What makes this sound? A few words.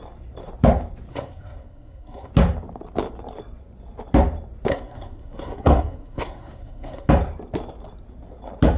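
ball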